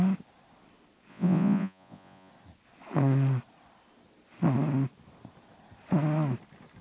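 Black-and-white cat snoring in its sleep: five short, pitched snores about a second and a half apart, one on each breath.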